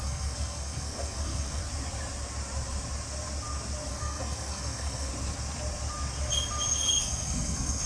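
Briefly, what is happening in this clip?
Diesel railcars idling at a station: a steady low engine rumble with a regular throb.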